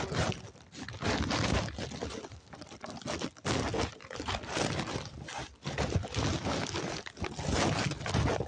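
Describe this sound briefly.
Indistinct talking.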